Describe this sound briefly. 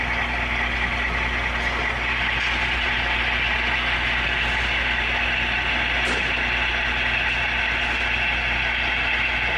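Sound system of a model Southern Pacific diesel locomotive.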